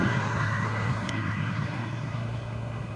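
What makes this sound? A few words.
car engine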